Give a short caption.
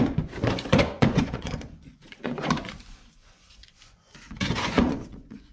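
Makita cordless wet/dry vacuum running with a steady whine, vacuuming out the furnace's burner chambers.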